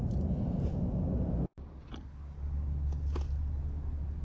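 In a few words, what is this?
rumble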